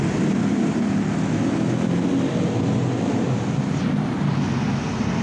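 Steady road traffic: cars and motorbikes passing on a busy road.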